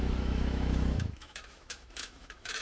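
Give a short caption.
Motor vehicle engine running.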